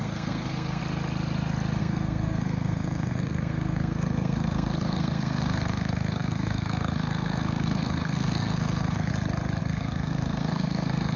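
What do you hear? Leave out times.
Cub Cadet WST 100 wheeled string trimmer's 140cc single-cylinder engine running at a steady speed.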